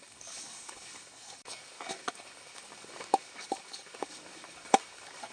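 Hands kneading soft wheat-flour (atta) dough with water: irregular sticky squelches and light slaps, starting about one and a half seconds in and coming roughly one or two a second.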